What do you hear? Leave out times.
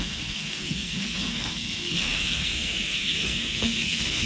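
Dry grass and leaf litter rustling as it is pulled and gathered by hand, with a few faint crackles.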